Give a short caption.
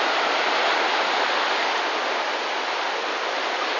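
Small waves breaking and washing onto a sandy beach.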